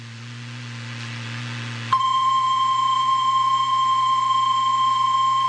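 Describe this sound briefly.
Emergency Alert System SAME data bursts on a weather-radio alert. First come three short buzzy bursts.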